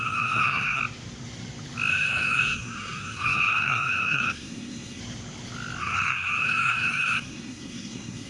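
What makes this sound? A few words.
frog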